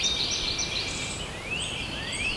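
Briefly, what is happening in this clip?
A dense outdoor chorus of many overlapping high-pitched chirps and rapid trills, one caller after another, with no gaps.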